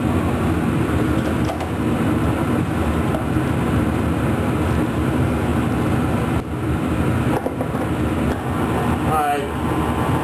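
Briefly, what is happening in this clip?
Steady whooshing hum of a kitchen exhaust fan running throughout, with a spoon stirring thick vegetables in a steel pot.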